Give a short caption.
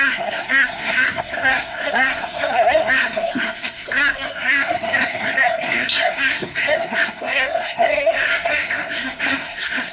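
A flock of chickens clucking continuously, many short calls overlapping with no break.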